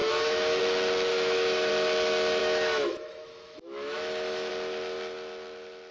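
Steam locomotive whistle, a chord of several tones over a hiss, blown in two long blasts. The first lasts about three seconds and sags in pitch as it cuts off; the second glides up as it starts and fades away near the end.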